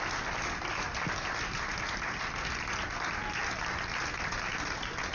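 A roomful of people applauding, steady clapping that eases off slightly near the end.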